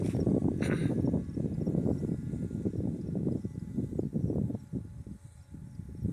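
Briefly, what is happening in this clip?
Gusty wind buffeting the phone's microphone.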